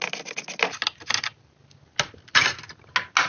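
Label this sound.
screwdriver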